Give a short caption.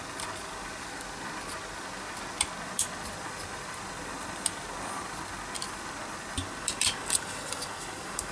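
Scattered sharp clicks and ticks of a hobby knife and small hand tools working a cast resin part in a silicone mold.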